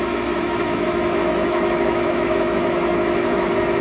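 LeBlond engine lathe running under power, set up for thread cutting, its spindle and gearing making a steady hum.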